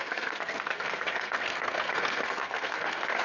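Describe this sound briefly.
Large theatre audience applauding steadily: a dense, unbroken patter of many hands clapping, given to the cast at a curtain call.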